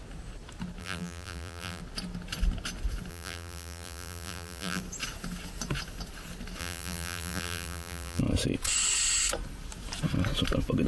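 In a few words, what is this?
tire valve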